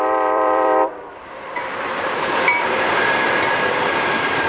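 Locomotive air horn sounding one chord for about a second, then the rising rush of a passenger train passing at speed.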